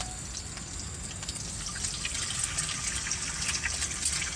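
Egg frying in hot oil in a small wok over a portable gas stove: a steady sizzle that grows louder from about two seconds in, with spitting crackles near the end.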